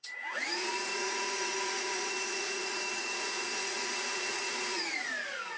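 Older single-speed Milwaukee M18 VC2 cordless wet/dry vacuum switched on: its motor whine rises quickly to a steady high-pitched run. About four and a half seconds in it is switched off and the whine winds down, falling in pitch.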